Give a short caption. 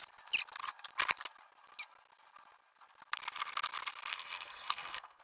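Very fine emery cloth on a block being rubbed back and forth over the aluminium gasket face of a Rover V8 cylinder head.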